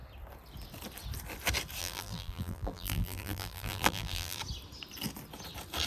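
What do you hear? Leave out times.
A knife cutting and trimming raw lamb ribs on a wooden board, with knocks of the blade against the board and wet handling of the meat.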